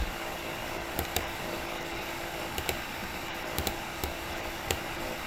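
Computer mouse clicking: a dozen or so scattered, separate clicks over a faint steady hum.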